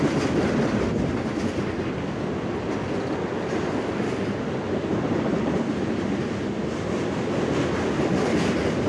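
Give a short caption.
A double-stack intermodal freight train's container cars rolling past: steady wheel-on-rail rumble with scattered clacks of the wheels over the track.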